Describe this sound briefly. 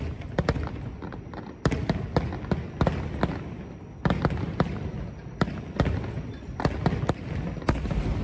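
Aerial firework shells bursting in a rapid barrage at close range.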